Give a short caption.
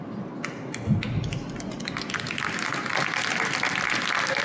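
Small audience clapping.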